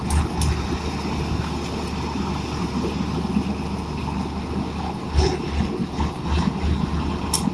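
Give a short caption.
Holland truck-mounted flash-butt rail welder working automatically on a rail joint: the welding head crackles irregularly as it throws sparks, over the steady running of the truck's generator.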